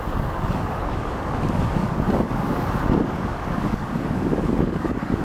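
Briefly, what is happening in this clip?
Road and wind noise heard from a car driving at speed.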